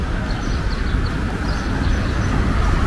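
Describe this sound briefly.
Street ambience: a low, steady rumble of traffic with faint footsteps ticking at a walking pace.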